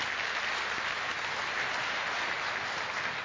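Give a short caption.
Audience applauding.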